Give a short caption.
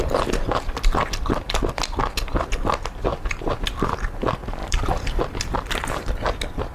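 Close-miked chewing of crunchy hot and sour kelp knots: a continuous run of quick crisp crunches and mouth clicks.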